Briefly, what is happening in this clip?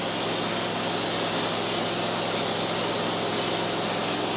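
Ceiling texture spray gun hissing as it sprays texture, over the steady hum of a motor.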